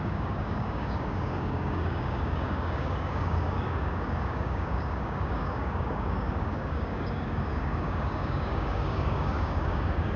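Steady low outdoor rumble, with its weight in the deep bass, of the kind distant road traffic or wind makes.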